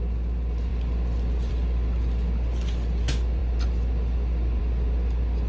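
Steady low background hum, with a few faint clicks and taps from small craft materials being handled, the clearest about three seconds in.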